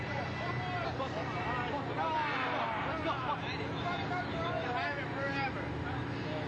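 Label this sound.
crowd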